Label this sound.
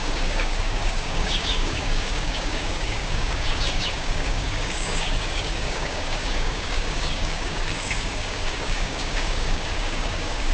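birds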